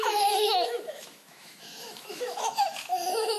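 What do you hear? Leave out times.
Toddlers giggling and squealing with laughter.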